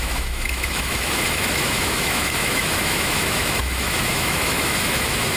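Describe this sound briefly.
Steady background hiss with faint clicks of small steel parts and a hex key being handled.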